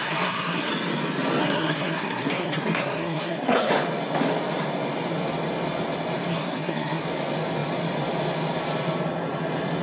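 Hand-held soldering torch on a yellow fuel cylinder burning steadily, a continuous flame hiss as it heats a copper fitting on baseboard heating pipe to sweat a joint, with one brief louder burst about four seconds in.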